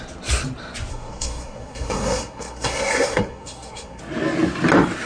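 Plastic-wrapped takeout food containers being handled and rubbed on a table: a series of short rustles and knocks, with one sharper knock about five seconds in.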